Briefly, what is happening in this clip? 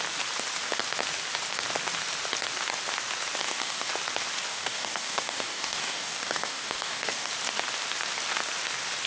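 Steady rain falling, with many single drops landing as sharp, irregular ticks.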